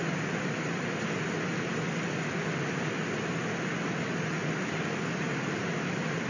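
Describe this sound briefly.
Steady rush of fast-flowing river water, an even, unbroken noise.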